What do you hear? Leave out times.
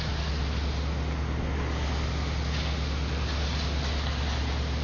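A fire hose's straight stream rushing from a handheld nozzle and spattering onto wet gravel, over the steady drone of an engine running.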